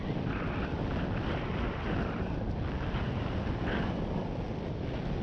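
Heavy, steady wind buffeting on the microphone: a dense rushing noise, heaviest in the low end, with no pauses.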